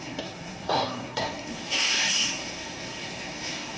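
Spatula knocking and scraping against a wok as sliced bottle gourd is stir-fried: a few sharp clicks, then a longer, louder scrape about two seconds in.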